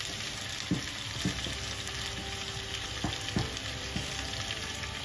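Sliced onions sizzling in hot oil in a stainless steel Saladmaster pan as more are tipped in from a steel lid, with a steady hiss and about five short knocks from the lid and onion pieces landing against the pan.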